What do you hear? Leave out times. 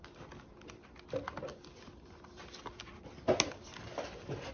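A replacement backlit keyboard being handled and fitted into a Lenovo X240 laptop's frame: irregular plastic clicks, taps and rustling as it is laid in and pressed into place.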